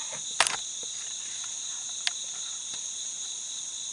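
Steady, high-pitched chorus of insects, with a sharp tap about half a second in and a fainter one a little after two seconds.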